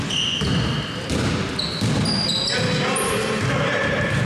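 Basketball game play: the ball bouncing on the court, sneakers squeaking again and again, and players' voices.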